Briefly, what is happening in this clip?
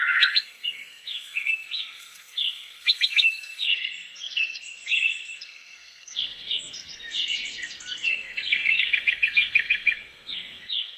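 Several small birds chirping and trilling: many short, high calls that overlap continuously.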